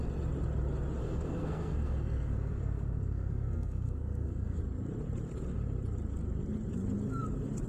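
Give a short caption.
Yamaha Aerox 155 scooter's single-cylinder four-stroke engine running while riding in traffic, its note rising and falling with the throttle. Other traffic engines sound around it.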